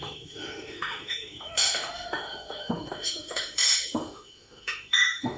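Small stainless-steel idli cups clinking and tapping as they are picked up, brushed with oil and set down on the counter, with a few sharp ringing metal clinks, the loudest about three and a half seconds in.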